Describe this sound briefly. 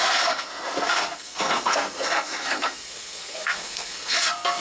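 Irregular metal scraping and clanking on a steam locomotive footplate, typical of a fireman's shovel working coal into the open firebox, over a steady hiss.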